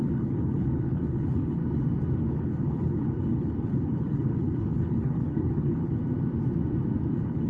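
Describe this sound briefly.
Steady cabin noise inside a Boeing 737 MAX 8 in flight: the deep rumble of its CFM LEAP-1B engines and the airflow over the fuselage, with faint steady tones above it.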